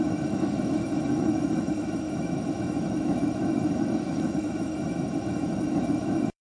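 The propane burner of an Atwood (Dometic) RV water heater is running, a steady low rushing noise. The burner is staying lit after its ignition control board was replaced. The sound cuts off abruptly near the end.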